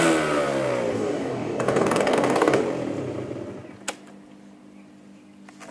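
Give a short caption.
Aprilia SR 50 R scooter's two-stroke 50 cc engine revved, its pitch sliding down as the revs fall back.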